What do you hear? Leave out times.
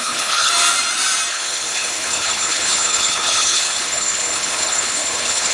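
Circular saw mounted upside down under a homemade work table, used as a table saw, ripping wooden boards into thin strips. Its whine holds steady through the cuts.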